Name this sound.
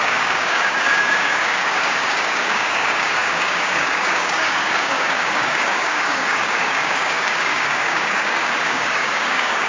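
applause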